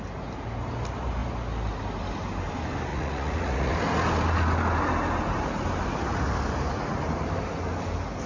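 A car drives past on the street, its noise swelling to a peak about halfway through and then fading away.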